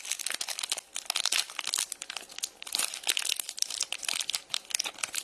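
Thin crinkly plastic wrapper being crumpled and pulled open by hand, a dense, continuous run of crackles.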